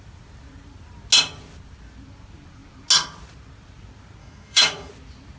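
Rebound test on a Fisher & Norris anvil, a steel-faced cast-iron anvil. Something small and hard is dropped onto the face three times, about 1.7 s apart, giving a sharp metallic clink with a short ring each time. The rebound is judged basically perfect, the sign of a hard, sound face.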